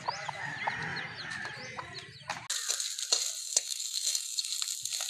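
Fish frying in hot oil: a dense, crackling sizzle that sets in abruptly about two and a half seconds in. Before it there is a low rumbling background with short bird-like chirps.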